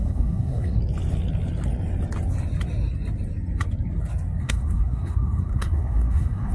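Wind buffeting the handheld phone's microphone, a steady low rumble, with a few light clicks scattered through it.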